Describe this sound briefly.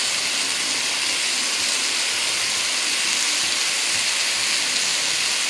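Cauliflower poriyal sizzling in a metal kadai with a steady frying hiss.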